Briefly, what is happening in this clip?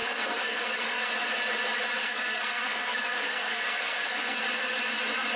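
Cordless drill turning a large hole saw through plywood.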